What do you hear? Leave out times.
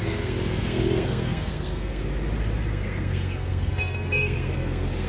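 Low, steady rumble of road traffic, with a few faint chirps from caged songbirds over it.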